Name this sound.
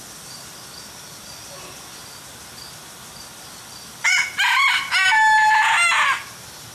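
rooster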